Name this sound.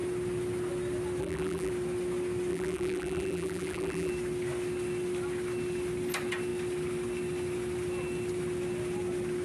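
machinery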